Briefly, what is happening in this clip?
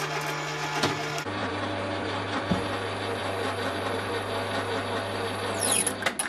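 Drill press spindle running steadily while a Völkel Orange Ring machine tap cuts a thread into brass, with many small ticks from the cutting and the chips.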